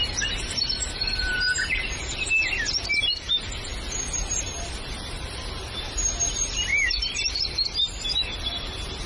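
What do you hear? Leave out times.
Chorus of forest birds calling: many short chirps and quick rising and falling whistles overlap without pause, with brief high piping notes in between.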